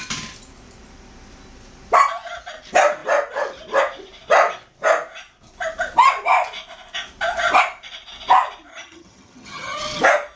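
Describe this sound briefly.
A dog barking and yipping again and again in quick, irregular bursts.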